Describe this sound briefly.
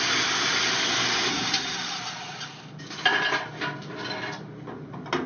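A drill press spinning a steel round bar while a handheld belt sander is pressed against it, grinding the bar's diameter down. The machines run steadily.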